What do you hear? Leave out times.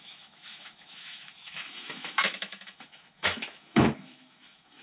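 Handling noises of a towel being picked up and rubbed over a cork rod grip: cloth rustling on and off.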